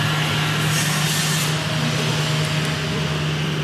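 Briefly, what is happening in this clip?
A steady low hum over an even hiss as a 20-inch bandsaw wheel is spun slowly by a drive coupled to its rim, turning past a dial indicator to check runout.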